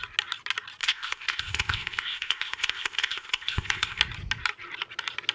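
A spoon stirring hot cocoa in a mug, clinking quickly and irregularly against the sides.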